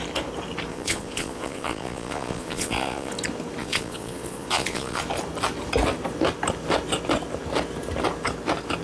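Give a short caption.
Close-miked eating of spicy stir-fried instant noodles.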